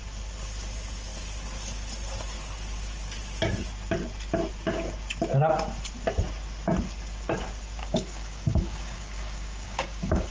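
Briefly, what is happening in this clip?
Prawns and udon noodles frying in a nonstick pan with a faint, steady sizzle.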